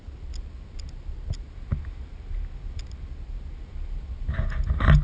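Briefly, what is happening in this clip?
Walking footsteps and handling ticks from a handheld ski-pole camera mount, over a low rumble of handling noise.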